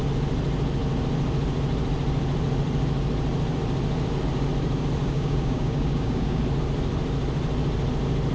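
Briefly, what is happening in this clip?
Robinson R44 helicopter in flight, heard from inside the cockpit: its six-cylinder Lycoming piston engine and rotors running steadily as an even, unbroken hum with a strong low tone.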